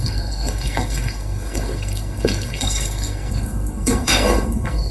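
Fork stirring purslane leaves through thick yogurt in a bowl: faint wet squelching and light clicks, with a brief louder knock of the fork against the bowl about four seconds in.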